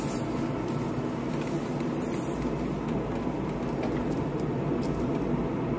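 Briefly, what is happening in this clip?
Steady drone of a car driving along, engine and tyre noise heard from inside the cabin.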